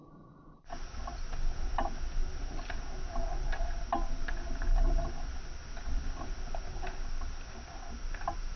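Nunchucks being swung, their chain and handles giving sharp clicks and clacks here and there, over a steady low rumble of wind on the microphone.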